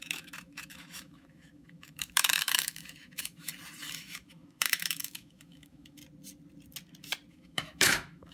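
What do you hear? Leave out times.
Scissors cutting through a dried, dead pitcher plant pitcher: a series of crisp snips with crackling and tearing of the papery leaf.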